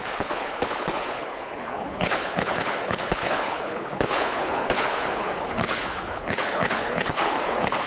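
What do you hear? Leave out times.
53-shot fan-shaped firework cake firing: a rapid string of sharp launch and break shots.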